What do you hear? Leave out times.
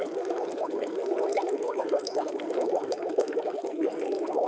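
Steady aquarium bubbling: a dense stream of small air bubbles rising and burbling through water, unchanging throughout.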